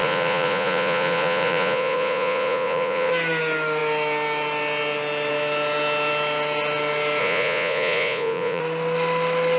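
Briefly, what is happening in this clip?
DeWalt DW735X 13-inch thickness planer running at speed.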